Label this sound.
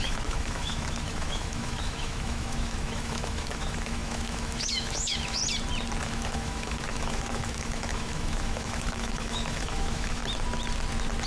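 birds and rain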